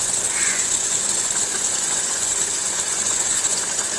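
Steady sizzling hiss of a tomato chicken curry cooking in its pot on the stove.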